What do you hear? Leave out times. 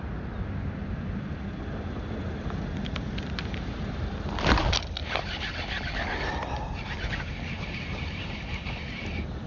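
Steady low rumble of wind on the microphone.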